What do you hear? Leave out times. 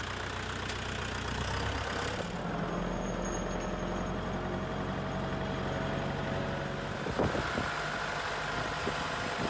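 Compact tractor's diesel engine running close by, steady for most of the time.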